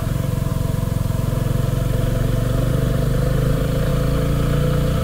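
Motorcycle engine running steadily at low road speed, an even low hum with a fine rapid pulse.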